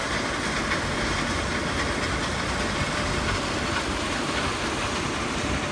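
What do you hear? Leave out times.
Plasser & Theurer PM 1000 URM formation rehabilitation machine working the trackbed: a steady din of its engines and machinery.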